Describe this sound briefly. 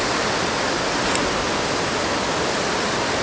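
Fast-flowing river current rushing through a rocky gorge: a steady, even noise of water.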